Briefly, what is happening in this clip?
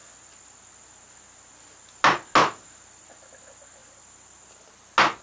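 Turned wooden mallet striking a chisel into soft Alaskan yellow cedar to set carving cuts.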